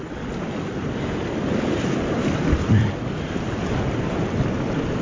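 Fast, shallow mountain river rushing over rocks as a steady, loud whitewater rush, with a brief low sound about two and a half seconds in.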